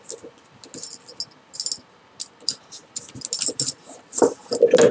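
Light clicks, rustles and small metallic clinks from a paracord collar with a metal buckle and metal beads being handled, as a paracord needle and cord are pulled through the loops. The sounds are sparse at first and grow louder and busier in the second half.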